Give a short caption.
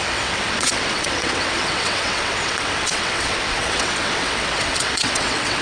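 Bushcraft neck knife power-cutting into wood in a full-hand grip.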